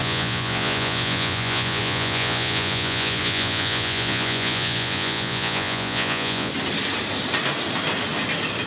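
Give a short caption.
A Conrail diesel-hauled double-stack container train passing close by at speed.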